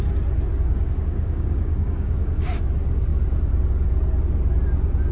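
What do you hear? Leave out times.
Steady low machinery rumble inside a boat's cabin.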